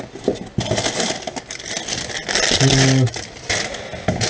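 Plastic bubble wrap crinkling and rustling as it is handled and pulled out of a cardboard box, loudest about three seconds in. A short vocal sound from the person comes at the same moment.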